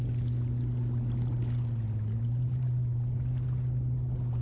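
A boat engine running at a steady low hum, dipping slightly in pitch about two seconds in.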